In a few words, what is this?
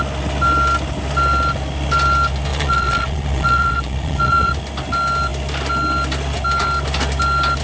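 excavator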